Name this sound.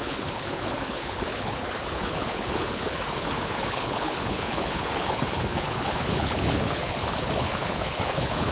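rushing noise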